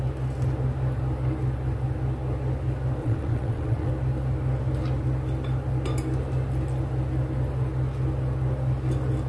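Silicone spatula rubbing grape pulp through a stainless steel mesh sieve held over a glass bowl, with a few faint clicks of the sieve against the glass, over a steady low hum.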